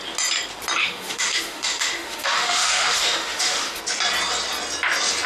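Metal clinking against a stainless steel pot as soaked rice is tipped into jaggery water, then a steel ladle swishing and scraping as it stirs the rice through the liquid.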